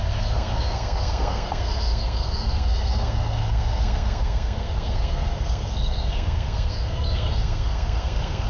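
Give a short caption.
Small birds chirping repeatedly in the background over a steady low outdoor rumble.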